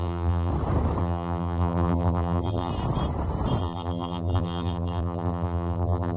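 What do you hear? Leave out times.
Steady rush of wind and engine and road noise from a motorcycle being ridden at speed through traffic.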